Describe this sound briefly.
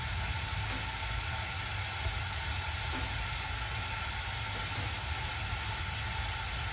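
Gas furnace burners running with a steady hiss and low rumble, with no circulation blower heard: the owner believes the blower has quit while the burners fire.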